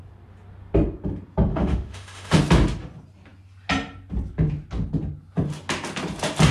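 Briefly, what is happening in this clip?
Old timber floorboards being prised up with a steel crowbar: irregular clusters of thunks and knocks.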